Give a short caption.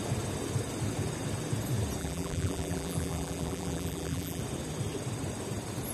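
Steady rushing of a flowing river.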